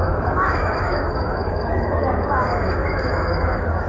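A diesel-electric locomotive engine running at a distance, a steady low rumble, with a few faint calls in the background.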